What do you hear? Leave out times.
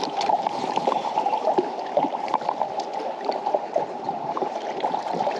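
Small waves lapping against the hull of a bass boat: a steady, dense patter of little splashes.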